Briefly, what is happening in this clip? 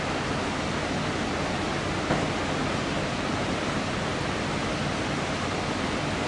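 Steady hiss of room tone in a hushed hall during a minute's silence.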